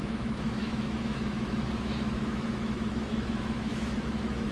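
Steady low machine hum, unchanging throughout.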